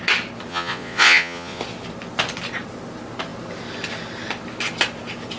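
Scattered light clicks and taps with faint rustling as a small taped eyeshadow package is handled and opened by hand; the sharpest clicks come about a second in.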